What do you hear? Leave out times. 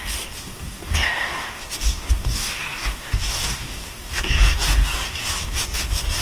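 Hands rubbing and pressing a glued fabric patch onto the coated fabric of a Clam Quick-Set screened shelter, irregular rubbing strokes with dull low thumps, as the patch is pressed down to make it stick.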